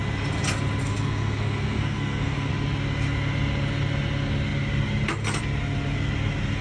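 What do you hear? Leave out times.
Flatbed tow truck's engine running steadily, a low hum with a faint steady whine above it, with a few light clicks.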